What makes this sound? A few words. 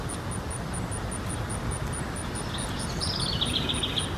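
bird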